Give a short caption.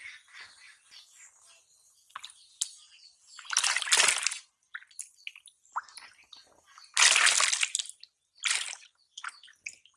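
Caught fish thrashing in a plastic tub of water, making three loud splashes with smaller sloshes between.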